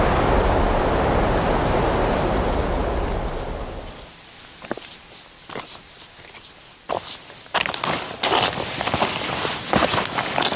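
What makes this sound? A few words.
footsteps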